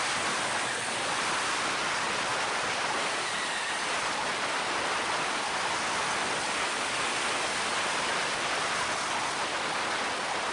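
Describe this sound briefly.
Steady rush of wind on the microphone over the Polini Thor 250 two-stroke engine of a homemade mono trike running in flight, its pusher propeller turning.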